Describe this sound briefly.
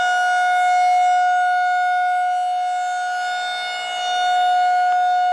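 Federal Signal 2001-SRNB rotating outdoor warning siren sounding a steady full-alert tone at full speed. The pitch holds level while the loudness swells and fades as the horn sweeps around.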